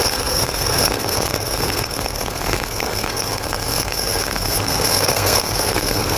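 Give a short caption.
A car driving on a snow-covered road, heard from inside the cabin: a steady hiss of tyre and road noise with many small crackles running through it.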